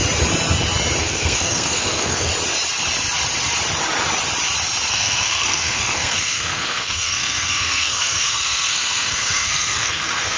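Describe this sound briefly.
Angle grinder with a cut-off disc cutting into the steel shell of an empty refrigerant cylinder, running steadily under load.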